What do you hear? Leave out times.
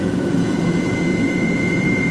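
Cabin sound of a Fokker 70's two rear-mounted Rolls-Royce Tay turbofans: a steady whine over a low hum at low power.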